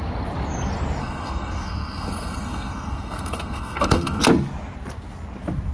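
Two sharp metallic clacks about a third of a second apart, about three and a half seconds in, as the DAF LF truck's cab door is unlatched and swung open. A steady low rumble runs under them.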